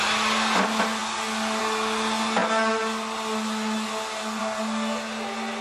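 Handheld electric detail sander running with a steady hum and hiss as its pad sands the glossy finish on a wooden bench, with two brief knocks about a half and two and a half seconds in.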